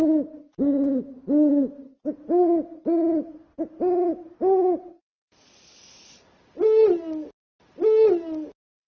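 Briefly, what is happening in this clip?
An owl hooting.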